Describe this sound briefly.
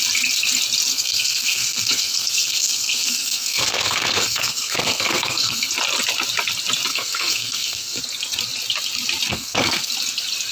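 Food frying in hot pans on a gas stove: a steady high sizzling hiss, with scattered knocks and clatter of pans and utensils.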